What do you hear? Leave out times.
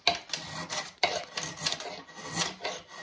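A rasp worked by hand on an ash axe handle: repeated rough scraping strokes with short pauses, shaping the handle's top end to fit the axe eye.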